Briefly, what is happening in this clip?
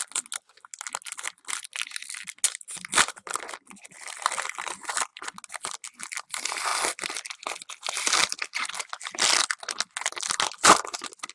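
Foil wrapper of a baseball card pack crinkling and crackling as hands work it and tear it open.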